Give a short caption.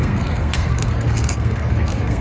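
Large open fire of burning furniture, debris and a vehicle, crackling with sharp pops scattered throughout over a steady low rumble.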